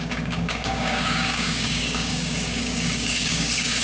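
Air being sucked out of a Ziploc freezer bag through a drinking straw: a steady hiss from about a second in, after a few faint clicks, as the bag is vacuum-packed tight around the steak.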